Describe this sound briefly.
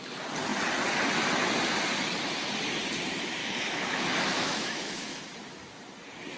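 Small waves breaking and washing up a sandy beach.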